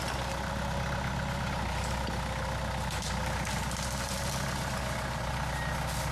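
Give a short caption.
Kubota compact tractor's diesel engine running steadily as the tractor works in the woods, with a few light clicks and cracks over it.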